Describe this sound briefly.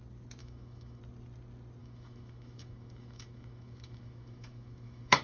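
Kitchenware clatter over a low steady hum.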